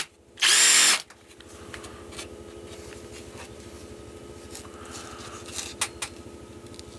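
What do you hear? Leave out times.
Cordless drill with a countersink bit running in short bursts, chamfering the edge of a drilled hole in 6 mm plywood.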